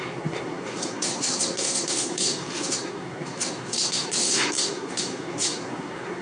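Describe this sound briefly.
Small terrier scuffling with a large plush toy: quick scratchy clicks and rustles in two flurries.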